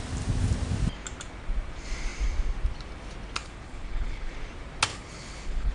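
A few separate sharp clicks of a computer mouse and keyboard, after a low rumble that stops about a second in.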